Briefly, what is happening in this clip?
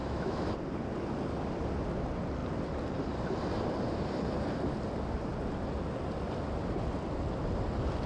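Surf and breaking waves with wind blowing across the microphone, as a steady rushing noise with a couple of brief knocks.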